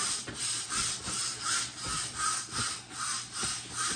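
Paper towel rubbed between the hands, a rhythmic papery rustle of about two to three strokes a second as the hands are wiped dry.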